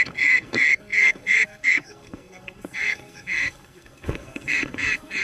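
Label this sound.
goose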